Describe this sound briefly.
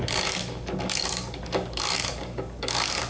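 A socket ratchet tightening the carburetor mounting bolts: short runs of pawl clicks on each back-swing of the handle.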